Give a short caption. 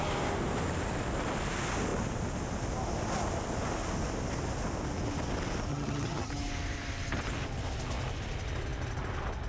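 Rieju MRT Pro's two-stroke engine, fitted with an 86 cc Top Performance aluminium cylinder kit and a Voca expansion exhaust, revving up through the gears.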